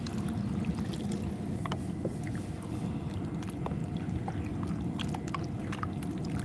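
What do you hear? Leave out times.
Chicken stew cooking in a cast-iron pot-lid griddle as liquid is poured in, with sharp knocks and scrapes from a wooden spatula now and then, over a steady low rumble.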